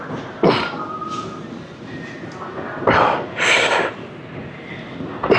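Forceful, hissing exhalations from a man straining through pec deck fly reps. A sharp breath comes about every two and a half seconds, in time with the reps, with a double breath a little past the middle.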